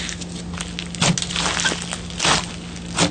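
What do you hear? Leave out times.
Snow fizz floam slime being squeezed and stretched by hand.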